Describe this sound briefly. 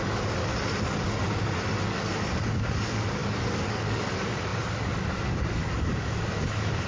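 Several large farm tractors' diesel engines running under load as forage wagons unload chopped maize onto a silage clamp.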